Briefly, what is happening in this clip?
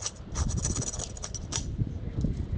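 Sharp cracks and crackling of dry wood and brush as a person stomps and tramps on a fallen tree in snow.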